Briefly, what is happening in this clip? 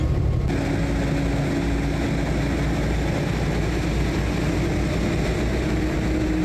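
Semi truck driving at highway speed, heard inside the cab: a steady low engine and road rumble with a hum that edges slightly up in pitch.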